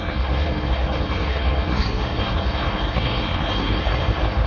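Amtrak Pacific Surfliner passenger train pulling out, its cars rolling away with a steady low rumble and a faint, thin wheel squeal about halfway through.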